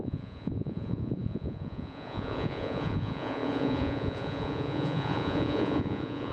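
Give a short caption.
Twin-engine business jet on its takeoff roll and liftoff.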